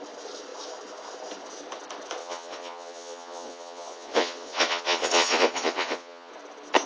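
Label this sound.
head massager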